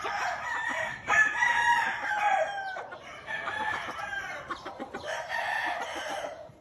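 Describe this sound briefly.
Gamecocks crowing over one another with clucking, a near-constant din of overlapping calls from many birds. It drops out for a moment a few times.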